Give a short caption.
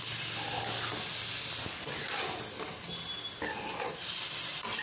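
Masala-coated chicken in a hot metal kadai sizzling as water is poured in.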